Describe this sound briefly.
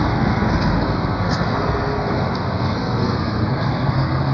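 Steady hum of road traffic passing nearby, a continuous even noise with no distinct individual vehicles standing out.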